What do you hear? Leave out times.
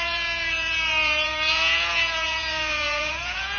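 Handheld rotary tool with a cutoff disc whining at high speed as it cuts into the brass hub of a badly stuck water-pump impeller on an outboard drive shaft.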